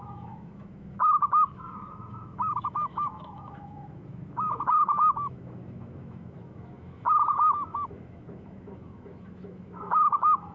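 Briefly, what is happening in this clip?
Zebra dove (perkutut) cooing.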